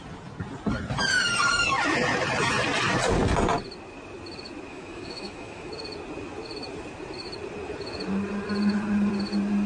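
A door creaking with a wavering pitch, then a loud bang about three seconds in that is the loudest sound. After it comes night ambience: an insect chirping about twice a second over a faint steady high tone, with a low sustained drone coming in near the end.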